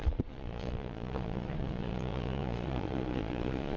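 Steady drone of a moving vehicle heard from inside the cabin, with a low steady hum setting in after about a second. A brief burst of outdoor wind noise at the very start cuts off abruptly.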